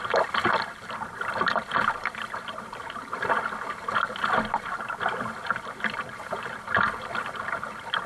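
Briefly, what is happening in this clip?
Kayak paddle strokes splashing in sea water, an irregular run of splashes as a double-bladed paddle dips on alternate sides, with two sharp knocks among them.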